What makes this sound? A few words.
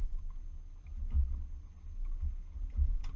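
wind and waves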